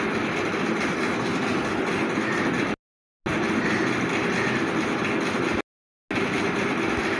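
Steady background noise with a faint low hum, cutting off abruptly into dead silence three times and resuming each time after about half a second.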